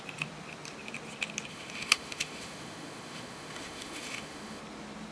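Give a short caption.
Steel split key ring being worked onto a key fob.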